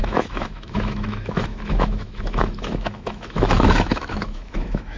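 Studded bike tyre and bike frame knocking and clattering over rough shoreline rocks and snow. It is an uneven run of jolts and rattles, loudest about two-thirds of the way through.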